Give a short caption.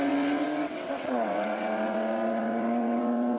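Hillclimb race car engine running hard at high revs.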